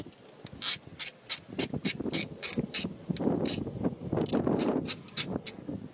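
Socket ratchet clicking in quick runs, about four clicks a second, as a nut is run down with a deep socket to fasten the new EGR valve.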